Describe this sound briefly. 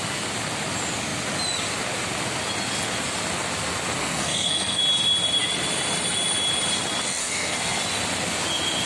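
Heavy rain pouring steadily, with traffic driving through a flooded road.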